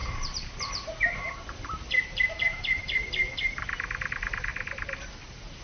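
Nightingale singing. One phrase of quick high notes is followed by a run of repeated downward-sweeping notes, about five a second, and ends in a fast rattling trill that stops about five seconds in.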